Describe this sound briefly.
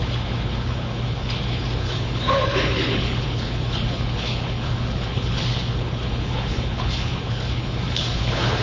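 A choir getting to its feet in a church: shuffling and rustling, scattered quiet voices and a couple of sharp knocks, over a steady low hum.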